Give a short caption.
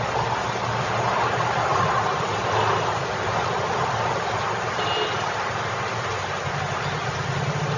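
Steady splashing of a landscape water feature, water falling over a boulder into a pool.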